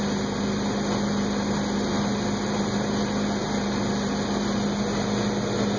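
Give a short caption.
Malibu wakeboat's inboard engine running steadily at cruise speed, with water and wind noise.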